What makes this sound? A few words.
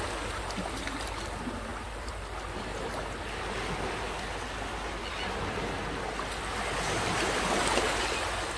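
waves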